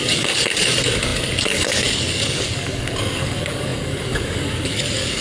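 Scattered sharp snaps of airsoft fire over a steady background hiss: two about half a second to half a second in, and two more near one and a half seconds in.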